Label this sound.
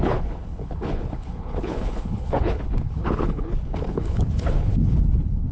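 wind noise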